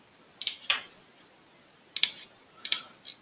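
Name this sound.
computer mouse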